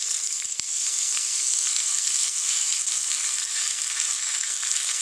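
Ginger-garlic paste sizzling as it fries in hot oil with cumin and mustard seeds: a steady, high frying hiss that grows louder about half a second in.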